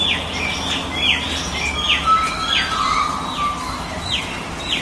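A bird calling repeatedly: a run of short, down-slurred high notes, about one or two a second, over a low steady hum.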